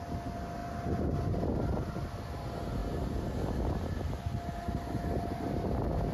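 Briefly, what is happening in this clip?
Electric bounce-house blower running: a steady drone with a thin whine that fades in and out, with wind buffeting the microphone in irregular low gusts.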